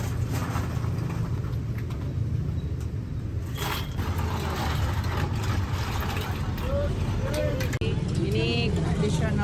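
Steady low rumble of street traffic, with a few sharp clicks. Voices join near the end.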